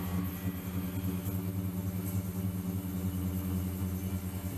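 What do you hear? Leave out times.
Ultrasonic cleaning tank and its liquid-circulation pump running, a steady mechanical hum mixed with water churning.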